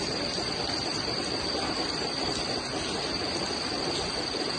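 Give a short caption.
Steady, high-pitched insect drone, a constant single tone, over an even hiss of rain.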